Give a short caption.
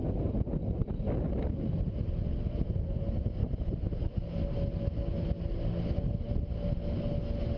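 Twin Rotax 4-TEC four-stroke engines of a Sea-Doo Islandia jet boat running under way at steady speed, a dense rumble with wind on the microphone.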